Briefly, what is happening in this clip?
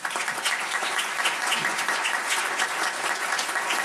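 An audience applauding, many hands clapping at once.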